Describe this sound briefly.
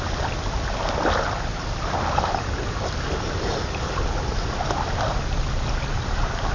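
Water trickling and sloshing through a cloth fish trap set in a rice-paddy outlet as it is trodden on and lifted out, over a low steady rumble.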